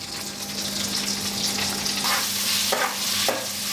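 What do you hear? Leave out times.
Butter and cooking oil sizzling in a hot pan, the frying hiss growing louder.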